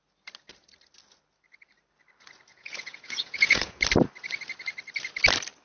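Mourning doves flapping as they take off and land, their wings giving a rapid twittering whistle heard as a quick run of high pulses. Several loud wing flaps stand out, about four seconds in and again near the end.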